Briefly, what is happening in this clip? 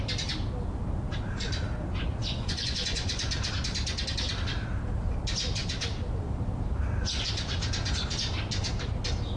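A flock of Eurasian tree sparrows chirping.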